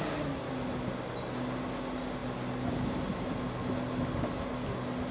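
Mobile crane's diesel engine running steadily. Its note drops about half a second in and then holds.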